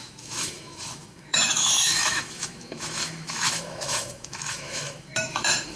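Metal spoon stirring a grated raw potato mixture in a glass bowl, scraping and clinking faintly against the glass, with two sharper clinks near the end.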